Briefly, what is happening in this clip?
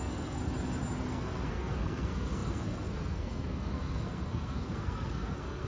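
Steady road traffic noise of passing vehicles.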